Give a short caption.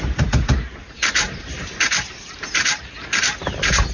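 African elephants feeding in grass.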